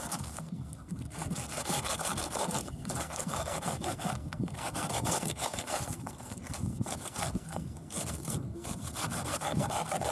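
Hand saw cutting through banana tree trunks, in repeated back-and-forth strokes.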